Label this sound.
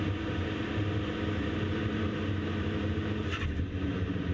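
race car engine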